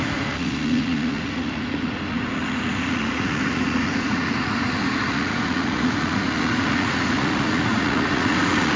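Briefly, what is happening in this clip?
Heavy farm diesels at work: a forage harvester chopping standing corn and tractors hauling silage trailers running steadily.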